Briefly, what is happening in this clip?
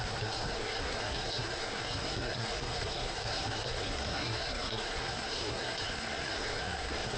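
Computer keyboard keys being pressed.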